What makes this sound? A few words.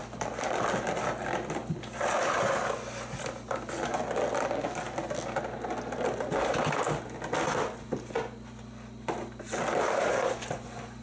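cat toy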